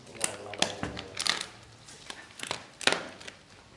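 A dog crunching and chewing chicken bones: a string of sharp, brittle cracks, about two a second.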